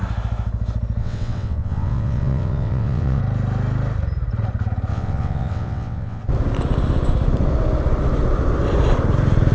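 TVS Ronin single-cylinder motorcycle engine idling with a steady low pulse, then pulling away about one and a half seconds in. About six and a half seconds in it abruptly becomes louder, running at road speed with wind rush over it.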